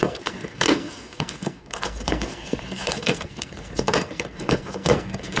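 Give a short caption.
Cardboard phone box being opened by hand.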